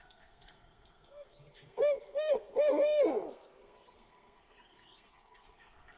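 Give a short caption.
Barred owl hooting.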